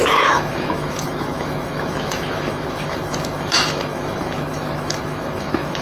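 A swallow and breathy exhale after a sip of cola, about half a second in, then a single sharp tap about three and a half seconds in and faint clicks as a plastic-wrapped cake slice and a fork are handled on a plastic tray.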